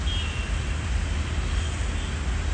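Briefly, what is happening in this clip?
Steady low rumble of a distant WDM3D diesel locomotive, with its ALCO engine, as it approaches slowly.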